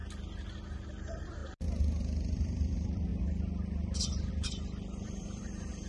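Steady low vehicle rumble with a faint high whine over it, broken by two short sharp sounds about four seconds in; the sound drops out for an instant about one and a half seconds in.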